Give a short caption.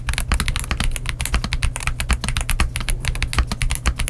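Fast, continuous typing on a WhiteFox Eclipse mechanical keyboard in a plastic LoPro case, with Moondrop Tessence tactile switches and Ghost Judges Bow keycaps: a dense, steady stream of keystroke clacks.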